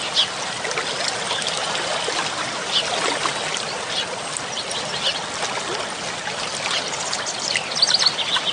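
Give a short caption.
Steady hiss of outdoor background noise on a nest webcam's microphone.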